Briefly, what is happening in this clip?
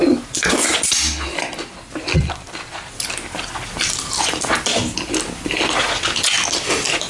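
Close-up sounds of a person eating fish by hand: chewing, lip smacks and wet mouth clicks at an irregular pace, with fingers being sucked clean.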